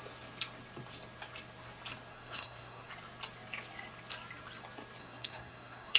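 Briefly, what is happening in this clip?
Close-miked wet chewing and mouth sounds of a person eating boiled shrimp and sausage: scattered smacks and clicks.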